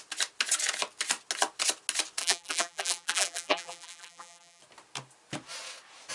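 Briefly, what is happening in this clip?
A tarot deck being shuffled by hand.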